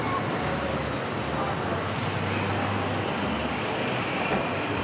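Street traffic: a steady wash of passing vehicles with a low engine rumble, and faint voices.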